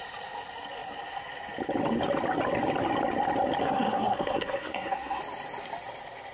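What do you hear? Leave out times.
Scuba diver breathing through a regulator underwater.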